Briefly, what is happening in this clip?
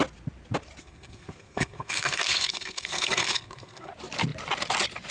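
Plastic packaging and a flat product sachet crinkling and rustling as they are handled and unpacked.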